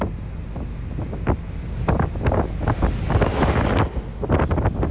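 Wind rumbling on the microphone, with a string of irregular knocks and thumps that come thickest about two to four seconds in.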